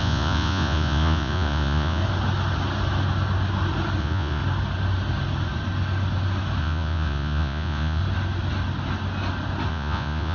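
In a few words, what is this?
freight train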